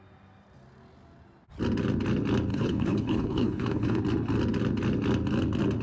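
A loud vehicle engine running steadily with a rapid pulsing beat. It starts suddenly about two seconds in after a quiet stretch and lasts about four seconds.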